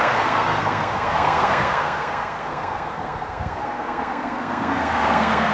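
Small narrow-gauge steam locomotive running light at slow speed: its exhaust swells and fades about three times over a steady low hum.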